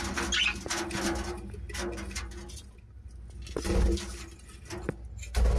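Aviary birds calling, with a short high call about half a second in. A few light knocks and low thumps come from a budgerigar nest box being handled.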